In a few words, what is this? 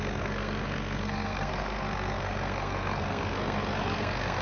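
car engine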